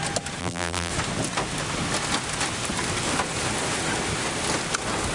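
Heavy rain mixed with hail pelting a car, heard from inside the cabin: a dense, steady hiss dotted with many sharp ticks of hailstones striking.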